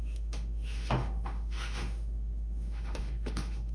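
Kitchen knife scoring the skin of a raw whole duck: several short slicing strokes, the loudest about a second in, over a steady low hum.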